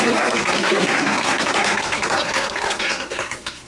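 Audience applauding, with laughter and voices mixed in; the clapping fades away near the end.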